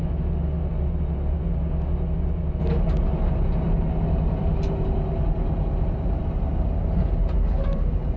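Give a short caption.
Steady low rumble of engine and road noise inside a truck's cab driving at highway speed.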